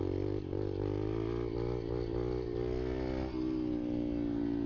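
Yamaha dirt bike's single-cylinder engine running under way at a steady speed. Its pitch eases slowly lower, with a small drop about three and a half seconds in.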